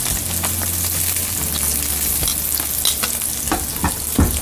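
Slices of Dominican frying cheese (queso de freír) sizzling in hot oil in a nonstick frying pan, with a steady hiss and small pops and crackles. A sharp click comes about three seconds in, and a heavier knock a little over a second later.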